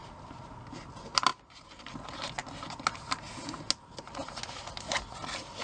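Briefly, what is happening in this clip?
Origami paper being folded and creased by hand: irregular crackling rustles and short, sharp scrapes as fingers run along the folds. A faint steady whine sits underneath.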